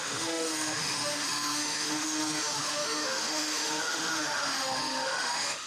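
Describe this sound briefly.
Angle grinder with a thin cut-off wheel cutting through a fiberglass fender flare: a steady motor whine that wavers up and down in pitch as the cut goes on, over a gritty hiss.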